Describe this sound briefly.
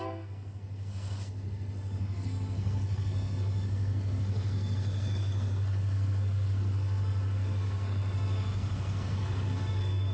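A diesel locomotive's Leslie RS3K chime air horn sounding for a grade crossing: two short blasts.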